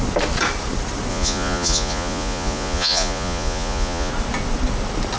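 A handful of light, irregular clicks and taps, the sort made when small metal transmission parts and hand tools are picked up and set down. The sharpest come about three seconds in and again near the end.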